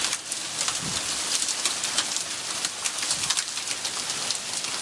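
Heavy rain and hail pelting the ground and nearby surfaces: a dense, steady hiss of rain with many sharp ticks of separate impacts.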